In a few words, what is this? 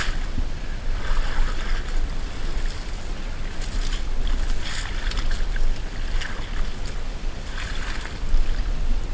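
reeds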